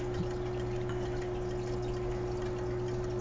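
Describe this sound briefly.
Steady background hum.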